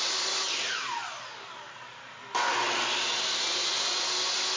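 Electric chop saw's motor running free, then released about half a second in and spinning down with a falling whine. About two and a half seconds in it is triggered again, starts abruptly and runs steadily at full speed. It is powered by a battery pack through an inverter that takes the repeated starting surges without trouble.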